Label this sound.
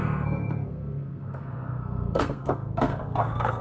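passing vehicle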